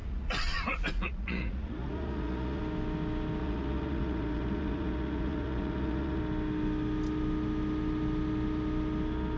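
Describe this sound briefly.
Volvo EC60E mini excavator's diesel engine running, heard from inside the cab.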